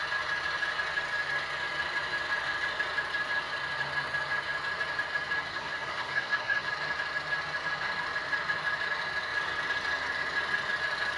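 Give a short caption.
HO-scale Atlas ALCO RS-1 model diesel locomotives running under DCC: a steady high whine over rattling and scraping mechanism noise.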